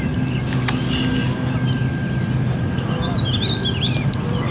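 Outdoor ambience of small birds chirping on and off over a steady low hum, with a single sharp click about a second in.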